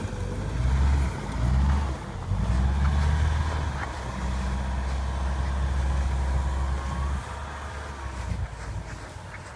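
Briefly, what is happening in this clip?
Dodge Neon's four-cylinder engine running and revving in surges under load as the car pushes heavy wet snow with a plow blade, heard from a distance. A few sharp knocks stand out.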